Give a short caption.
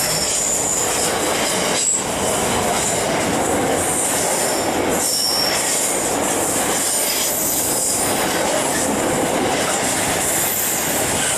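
Freight train's container wagons rolling past close by: a steady loud rumble of wheels on rail, with short high-pitched wheel squeals coming and going throughout.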